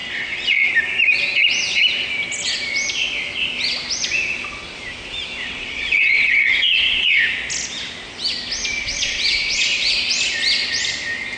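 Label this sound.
bird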